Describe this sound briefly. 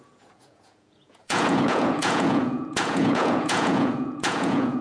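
Century Arms AK pistol in 7.62×39 fired semi-automatically from a machine rest by remote trigger.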